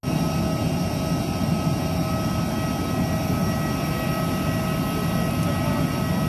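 Airbus A320 turbine running steadily on the ramp: a constant loud rush with several steady high whining tones. It cuts in a moment after the start.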